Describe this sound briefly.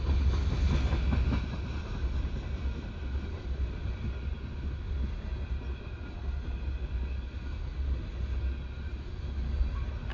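CSX freight train of open hopper and gondola cars rolling past: a steady rumble of wheels on rail.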